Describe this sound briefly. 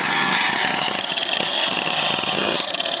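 Two small engines of an RC truck running as it drives, the pitch shifting with the throttle and a few short revs.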